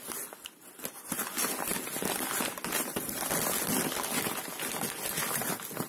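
Crumpled paper wrapping crinkling and rustling as hands handle it and reach for a paper-wrapped package, with many irregular crackles.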